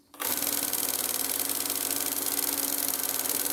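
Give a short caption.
Industrial embroidery machine running steadily as it couches gold cord onto fabric, with a constant hum under the rapid needle clatter.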